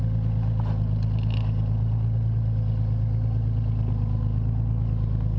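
Off-road rock-crawling truck's engine running steadily at low revs, holding one pitch.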